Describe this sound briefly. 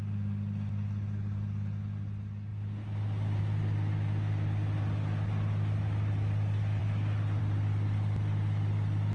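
New Holland 1545 combine harvester running steadily at work in a rice paddy, a constant low diesel drone.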